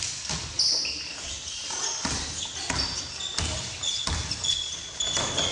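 A basketball bouncing with irregular thuds on a hardwood gym floor, and sneakers squeaking as players run and cut, echoing in the large hall.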